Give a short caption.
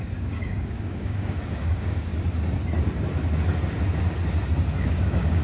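Freight train cars rolling past, mostly covered hoppers and autoracks: a steady, loud rumble of steel wheels on the rails.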